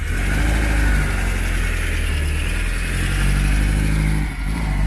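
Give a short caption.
Air-cooled Volkswagen Beetle flat-four engines, a 2332 cc Type 1 and a 2.7 L Type 4, running through Vintage Speed aftermarket exhausts, heard in several short clips.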